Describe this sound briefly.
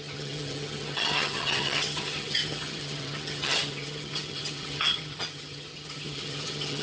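Front-loading inverter-motor washing machine running a wash cycle: a steady motor hum under water sloshing in the turning drum.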